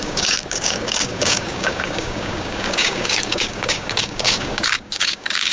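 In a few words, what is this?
gravel scraping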